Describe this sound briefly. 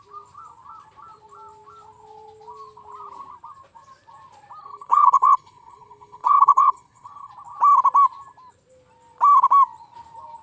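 Zebra dove (perkutut) cooing.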